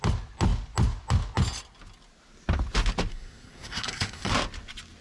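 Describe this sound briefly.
Hammer striking sheet-metal roof flashing.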